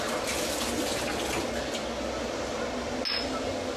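A single sharp clink of kitchenware about three seconds in, over a steady hiss.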